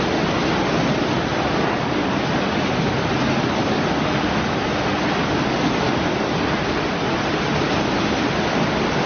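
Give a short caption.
Ryko SoftGloss XS soft-touch rollover car wash running, its spinning brushes scrubbing a car: a loud, steady rushing noise.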